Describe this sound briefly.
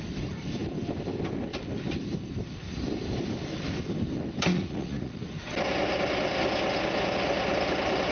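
Wind buffeting the microphone outdoors.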